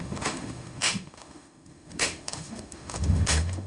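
Replacement keyboard in a Dell Inspiron 3420 laptop being pressed down into its frame by hand: three sharp plastic clicks, a second or so apart, as it snaps into place.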